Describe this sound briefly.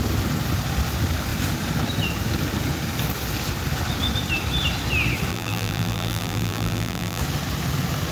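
Low, unsteady wind noise on the microphone by a slow creek.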